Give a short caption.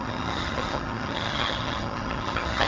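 The metal hard-drive cage of a darkFlash DLV22 PC case being worked loose and slid out of the steel chassis.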